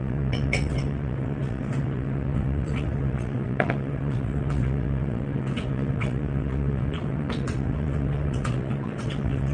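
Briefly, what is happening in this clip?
Eating utensils clicking and clinking against dishes during a meal: scattered light clicks.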